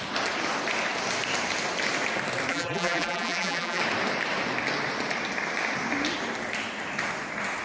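Congregation applauding: many hands clapping in a dense, steady wash that eases a little near the end.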